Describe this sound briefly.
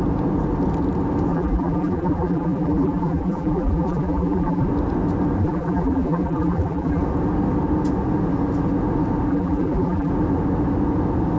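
Steady cabin noise of an Airbus A320neo in flight: the even drone of the engines and the air rushing past, with a constant low hum and no change throughout.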